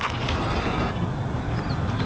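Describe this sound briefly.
A car tyre rolling slowly over food on asphalt and crushing it, with crunching and cracking over the low rumble of the tyre. First come short crackles as it runs over small orange sweets.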